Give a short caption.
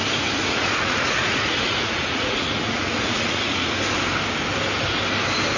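Radio-controlled race cars lapping a track, their motors giving high-pitched whines that rise and fall again and again as cars accelerate, brake and pass, over a steady running hiss.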